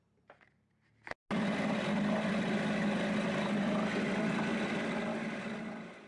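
Evinrude 3.3 hp single-cylinder two-stroke outboard motor running steadily and loud in a test tub of water. It starts abruptly about one and a half seconds in and stops suddenly just before the end.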